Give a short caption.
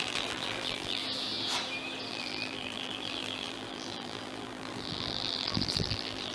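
Birds chirping and trilling again and again over a steady low hum.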